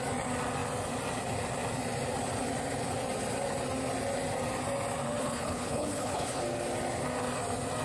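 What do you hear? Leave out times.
Zucchini pancake frying in oil in a pan, sizzling steadily.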